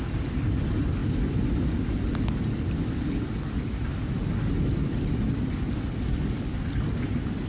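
Heavy rain falling during a thunderstorm, with a steady deep rumble of thunder and a few faint ticks of drops.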